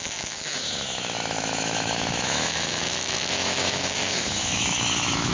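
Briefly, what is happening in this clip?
Homelite gas string trimmer's two-stroke engine running while edging the grass along a sidewalk, its line cutting the grass edge.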